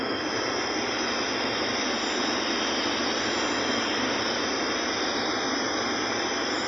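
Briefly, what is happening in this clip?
Ship's engine-room machinery running.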